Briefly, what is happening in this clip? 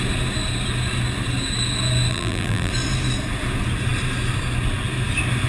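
Freight train of autorack cars rolling past: a steady rumble of wheels on the rails.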